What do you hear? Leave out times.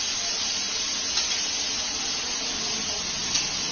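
Fried chicken manchurian balls and chopped vegetables sizzling steadily in a kadai as they are stirred, with soya sauce just added.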